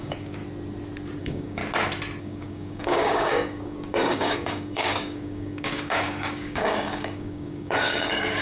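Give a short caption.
A knife scraping chopped vegetables off a cutting board into a glass salad bowl, in irregular short scrapes with sharp knocks and clinks between them.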